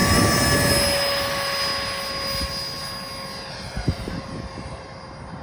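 Electric ducted fan of a 90 mm EDF model F-4 Phantom jet running at full power on takeoff, a steady high whine over a rushing hiss that fades as the model climbs away. A brief click about three and a half seconds in.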